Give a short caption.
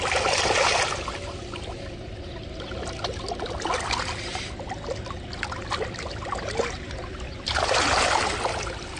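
Koi splashing and churning at the surface as they crowd together at the bank.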